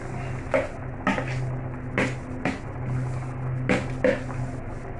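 A metal spoon knocking against a plastic bowl as chili leaves are scraped out into a pan of soup: six sharp taps, roughly in three pairs, over a steady low hum.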